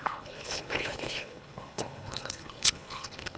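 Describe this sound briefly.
A person chewing and biting into stir-fried chicken pieces on the bone, with a string of short, irregular crunches and clicks.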